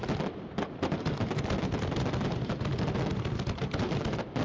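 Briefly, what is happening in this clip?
Daytime smoke fireworks fired from a line of barge-mounted launchers: a dense, continuous barrage of launches and bursts, the reports so close together they sound like rapid gunfire.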